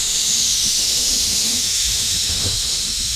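Timber rattlesnake buzzing its tail rattle in a steady, unbroken hiss, the defensive warning of a snake agitated by being handled.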